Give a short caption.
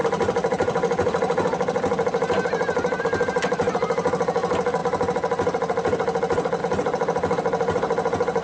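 Engine of a small rail motor car running steadily with a fast, even pulse as the car creeps slowly along the track.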